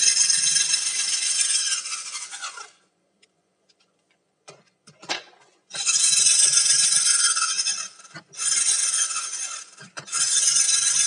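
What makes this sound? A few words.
cordless screwdriver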